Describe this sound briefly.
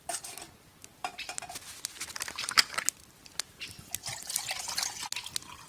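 Water poured from a bottle into a steel mug sitting on a burning twig stove, splashing and trickling in two long stretches. Sharp crackles and pops from the wood fire run through it.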